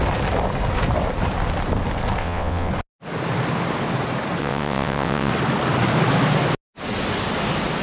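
Steady roar of the Sopot waterfall, a dense, even rush of falling water. It breaks off abruptly for a split second twice, about two and a half and six and a half seconds in.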